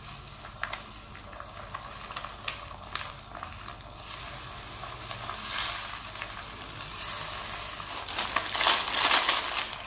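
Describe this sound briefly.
Food sizzling and crackling as it fries in a pan, with many sharp pops over a steady hiss.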